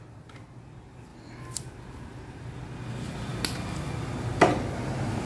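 Light clicks and taps of hands handling insulated wires with crimped terminal lugs, with one sharper click about three-quarters of the way through, over a low hum that grows louder from about two seconds in.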